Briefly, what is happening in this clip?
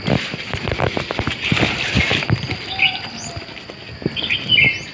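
Rural outdoor ambience.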